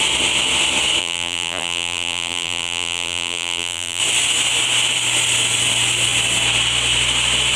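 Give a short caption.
Large band saw running continuously as its blade cuts through a log, a steady loud noise with a strong high hiss; the lower hum shifts a few times as the log is fed through.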